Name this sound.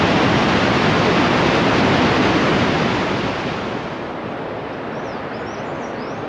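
river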